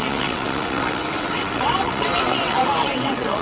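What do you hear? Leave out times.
Road vehicle driving, its engine humming steadily under road noise, with voices talking in the background.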